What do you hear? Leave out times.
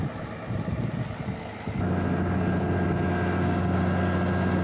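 Heavy airport snow-clearing trucks running on a wet runway.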